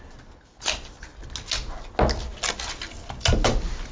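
Trading cards and their cardboard packaging being handled: about six short, sharp clicks and taps, the loudest a little past two seconds in.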